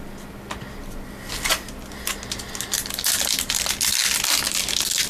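A foil trading-card pack wrapper being torn open and crinkled in the hands. After a few light clicks, dense crackling starts about two and a half seconds in.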